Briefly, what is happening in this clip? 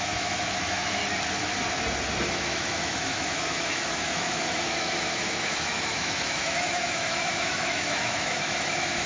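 Steady hum and whir of a running cast stretch film extrusion line: an even machine drone with several held tones over a broad noise.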